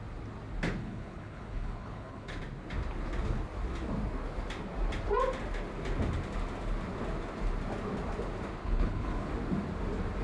de Stevenshofjesmolen gaat malen
het remmen (vangen), het aankoppelen van het rad, het vervang er af (de remmen los) en het malen
the windmill is connected for turning the water
Leiden, The Netherlands, July 2011